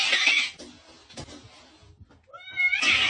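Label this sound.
cat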